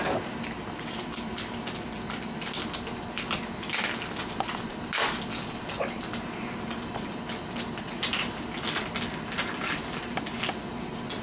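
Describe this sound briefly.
Hands handling a thin paper sheet and small toy pieces.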